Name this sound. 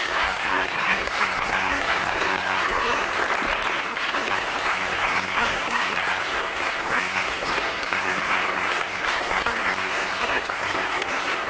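audience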